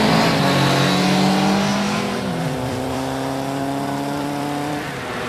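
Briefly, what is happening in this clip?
Racing motorcycle engines running at high revs as the bikes race, several engine tones at once.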